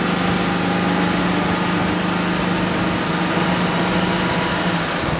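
E-Z-GO Express cart driving along a paved road: a steady drive hum over tyre and wind rumble. The hum dips slightly in pitch near the end.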